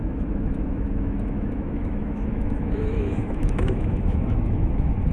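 Steady rumble of engine and tyre noise inside a moving car, slowly growing louder, with a few faint clicks. Right at the end comes a sudden loud bang of an impact.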